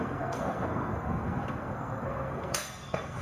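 Training longswords striking: one sharp crack of blade contact about two seconds in, followed closely by a fainter knock.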